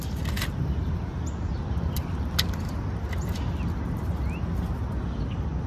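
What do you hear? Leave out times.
Outdoor ambience: a steady low rumble.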